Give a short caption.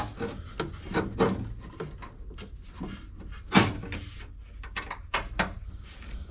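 Battery box being worked into place against the truck's core support: irregular scraping, rubbing and knocking.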